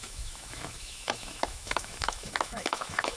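A quick run of sharp, irregular taps, several a second, starting a little over a second in.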